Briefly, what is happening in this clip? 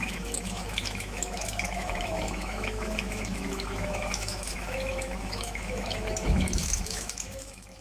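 Samosas deep-frying in hot oil: a steady sizzle full of fine crackling pops.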